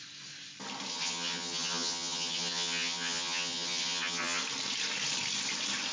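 Running water, starting suddenly about half a second in and then going on as a steady rush.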